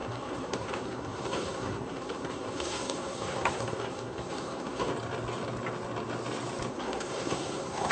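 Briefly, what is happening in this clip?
Aquarium filter return water trickling and splashing steadily into the tank.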